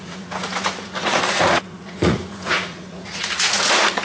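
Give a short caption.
Groceries and packaging being handled and set down on a kitchen countertop: several knocks and crinkling rustles over a steady low hum.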